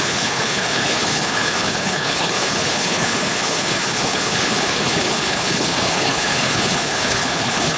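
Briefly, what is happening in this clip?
F-16 fighter jets' turbofan engines running on the flightline while the jets taxi: a steady jet rumble with a high whine.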